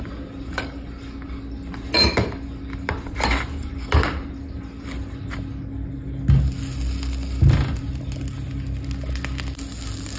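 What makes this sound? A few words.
kitchen utensils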